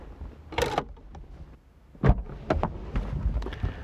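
Small car's door and cabin handling: a sharp click about a second in, a heavier clunk a little after two seconds, then a scatter of smaller knocks and rustles as a person climbs out of the car.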